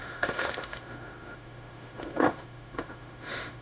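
Light handling noises on a workbench: a few soft clicks and rustles, one sharper click about two and a half seconds in, and a soft rustle near the end, over a faint steady low hum.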